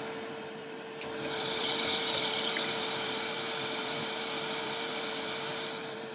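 Pillar drill running with a steady motor hum. From about one and a half seconds in, a high hissing cutting noise comes in and holds for some four seconds as the twist bit is fed down into a metal shaft, then fades.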